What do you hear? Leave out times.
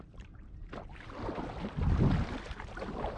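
Wind gusting on the microphone and water lapping against an inflatable kayak on choppy lake water.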